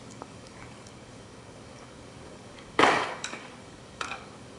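A bowl of ramen set down on a granite countertop: one sharp knock about three seconds in, followed by a couple of lighter clicks.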